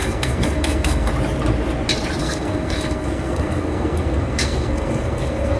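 Long steel ladle scraping and clinking against an iron wok as cooking oil is ladled and poured, a quick run of sharp clinks in the first half and one more near the end, over a steady low hum.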